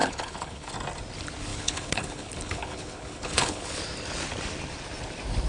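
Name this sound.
fishing reel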